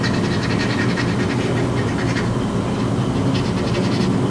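Quick, light scratching strokes against the hardened epoxy patch on a camera-glasses frame as it is worked to blend it in, over a steady low hum.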